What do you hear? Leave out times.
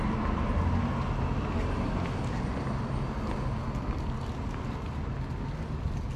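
Road traffic.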